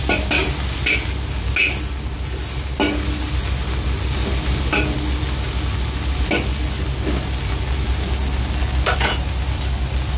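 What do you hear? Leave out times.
Shrimp frying in a wok over a gas burner: a steady burner rush with sizzling, broken by sharp metal clicks and knocks against the wok as the shrimp are stirred.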